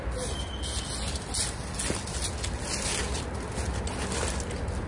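Puppies scuffling over dry leaves on brick pavers: irregular rustling and crackling of the leaves, with a few sharper crackles in the first three seconds.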